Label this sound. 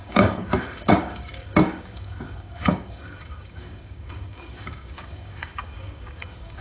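glass jar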